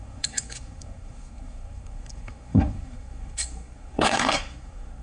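Steel transmission gears and brass synchronizer rings clinking as they are handled and fitted onto the gear cones: a few light clicks, a dull knock about two and a half seconds in, and a longer metallic rattle near the end.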